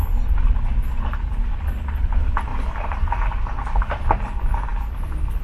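Car driving slowly, heard from inside the cabin: a steady low road rumble and buffeting, with irregular light clicks and knocks from the tyres and body.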